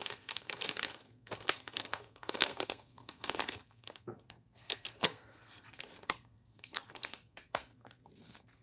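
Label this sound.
packaging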